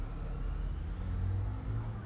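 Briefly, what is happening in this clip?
Street traffic.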